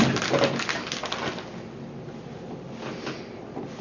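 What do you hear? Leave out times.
Plastic ravioli packets rustling and crinkling as ravioli are pulled out and set down by hand on shredded cheese in a glass baking dish, in uneven bursts with small taps and clicks.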